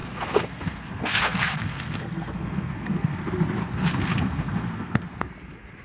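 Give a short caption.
A lioness snarling and growling as she charges a crowd of vultures at a carcass in shallow water.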